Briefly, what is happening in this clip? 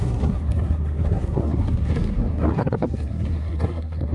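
Inside a lowered car driving on a rough dirt road: a steady low engine and road drone, with many knocks and rattles as the car jolts over the bumps.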